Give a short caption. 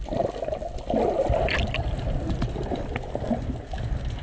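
Muffled underwater sound heard through a camera housing.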